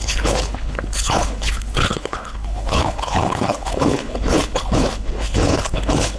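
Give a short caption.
Close-miked crunching and chewing of carbonated ice: dense, continuous cracking of frosty ice blocks bitten and ground between the teeth, over a steady low hum.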